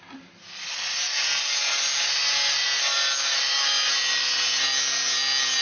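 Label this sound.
angle grinder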